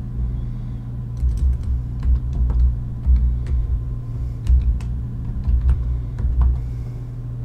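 Typing on the PinePhone's clip-on keyboard: irregular, quick clicks of its small keys as a short command is entered, over a steady low hum.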